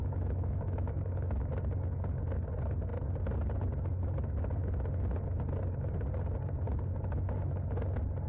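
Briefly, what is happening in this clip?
An ATV engine running steadily at speed, loud and close to the microphone.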